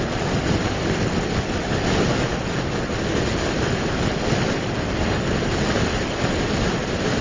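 Steady wind rush buffeting the action camera's microphone on a motor scooter cruising at road speed, with road and engine noise blended underneath and no distinct engine note.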